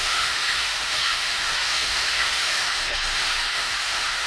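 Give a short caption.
Chopped capsicum, tomatoes and onion sizzling in hot oil in a kadhai as they are stirred with a wooden spatula.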